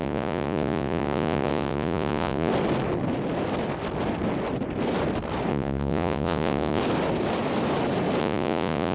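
Strong wind buffeting the camera's microphone: a loud, steady rumbling roar with harsher gusts about four and a half to six and a half seconds in.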